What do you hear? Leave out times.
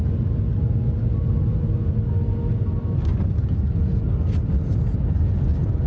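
Jet airliner cabin noise on final approach and landing: a loud, steady rumble of the engines and airflow with a held engine tone.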